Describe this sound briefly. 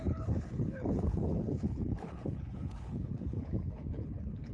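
Gusty wind buffeting the microphone on a sailboat under way in a 15 to 20 mph breeze, an uneven low rumble that rises and falls.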